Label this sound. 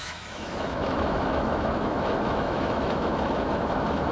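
alarm, car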